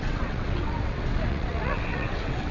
Yongkang Park, Taipei City - Holiday in the Park
Holiday in the Park, A lot of tourists, The sound of children playing games
Sony PCM D50+ Soundman OKM II
Taipei City, Taiwan, 27 April